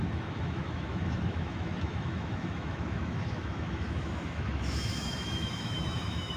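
Road and tyre noise heard inside a moving car's cabin on a highway, a steady rumble. About four and a half seconds in, a thin high whine joins it.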